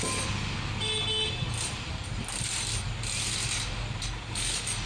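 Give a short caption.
Vehicle engine running steadily.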